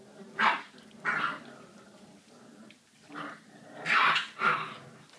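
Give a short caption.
A 38-day-old American Staffordshire Terrier puppy barking in short yaps, five in all.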